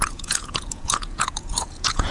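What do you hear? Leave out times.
Close-up gum chewing with wet mouth clicks and smacks, recorded with the recorder's microphone held right at the lips. It runs as a dense, irregular patter, with a few louder low thumps scattered through it.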